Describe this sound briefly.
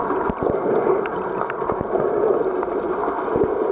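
Underwater sound picked up by a submerged camera: a steady, muffled rush and hum of water with faint scattered clicks.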